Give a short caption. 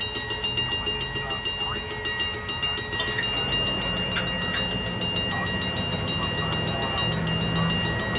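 Railroad grade-crossing bell ringing in quick, even strokes, the crossing warning for an approaching train.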